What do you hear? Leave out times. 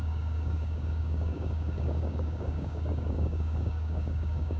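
Boat diesel engine running steadily, a loud, even low drone with a few faint steady higher tones over it.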